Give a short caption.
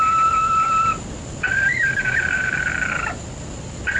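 Chickens calling.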